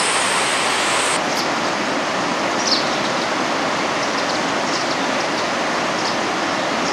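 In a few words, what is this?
bird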